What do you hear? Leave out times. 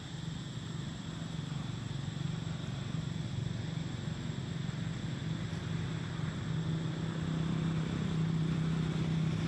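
Motor vehicles passing.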